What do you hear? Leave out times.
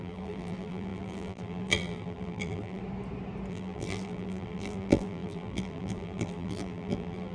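A metal fork mashing banana in a ceramic bowl.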